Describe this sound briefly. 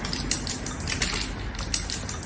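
A dry dog treat crunching, a quick run of crisp crackles and clicks.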